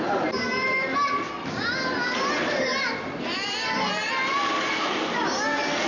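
Young children's high-pitched voices, several at once, talking and calling out.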